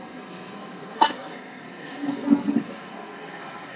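Steady background noise with a single sharp click about a second in. A brief, indistinct vocal sound follows about two and a half seconds in.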